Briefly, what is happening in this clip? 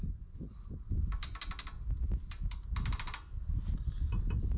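Sharp metal clicks and taps of a red-handled hand tool on the valve rocker arms of a John Deere 1010's engine.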